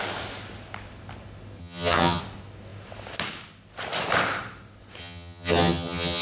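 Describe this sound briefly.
A karate gi swishing and snapping with the performer's strikes and blocks, in about nine irregular bursts.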